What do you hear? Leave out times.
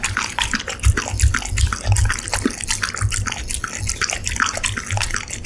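A dog eating wet food from a stainless steel bowl: rapid, continuous lapping, smacking and slurping, with the tongue and muzzle clicking against the metal.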